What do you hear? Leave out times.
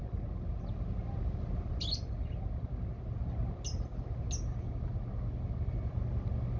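Steady low rumble of the car carrier's and tugboat's diesel engines working, with a small bird giving five short, sharp chirps.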